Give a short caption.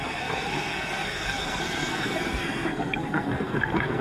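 Scuba breathing heard underwater.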